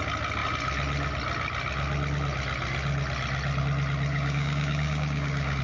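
Engine of a modified Range Rover off-road trial car running under load as it crawls up a rock. About one and a half seconds in, the engine note rises slightly and grows stronger as the throttle is opened.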